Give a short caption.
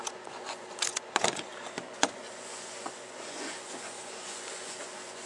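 Hands handling a length of solar cable and tools on a table.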